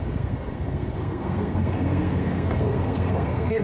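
Massey Ferguson 241 DI Eagle tractor's three-cylinder diesel engine idling steadily.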